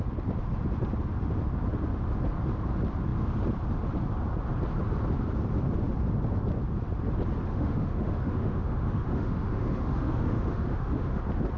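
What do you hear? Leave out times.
Wind rushing over a camera mounted on the outside of a moving car, with steady tyre and road noise and the engine underneath at highway speed.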